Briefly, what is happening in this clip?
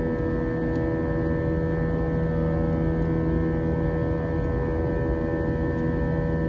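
Jet airliner cabin noise in the climb after takeoff: a loud, steady engine drone with several held tones over an even rush of air noise.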